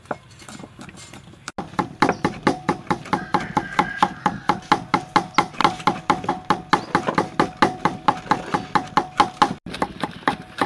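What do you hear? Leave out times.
Knives chopping red chilies on wooden chopping blocks.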